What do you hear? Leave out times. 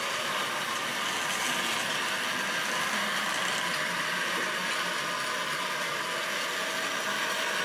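Model railway locomotive's electric motor and gears whirring as it hauls a train of wagons, with the wheels rattling on the track. It grows louder as the train draws near.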